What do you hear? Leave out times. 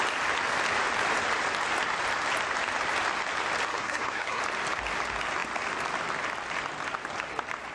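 Large audience applauding steadily.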